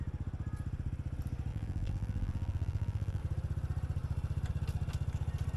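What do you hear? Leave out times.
Honda Super Cub's single-cylinder four-stroke engine idling with an even, rapid beat at low speed.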